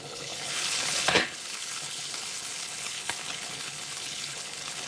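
Chicken breasts frying in a cast iron skillet, a steady sizzle. The sizzle swells as the steel lid is lifted off about a second in, with a short metal clank just after, then settles into even frying as the pieces are turned with tongs.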